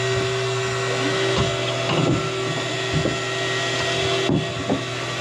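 A boat's motor humming steadily with several constant tones, over a few sharp knocks and clunks from handling on deck, the loudest about four and a half seconds in.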